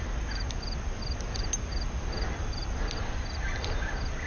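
A cricket chirping steadily and faintly, a short high chirp of about three quick pulses repeated roughly twice a second. A low rumble and a few faint clicks lie under it.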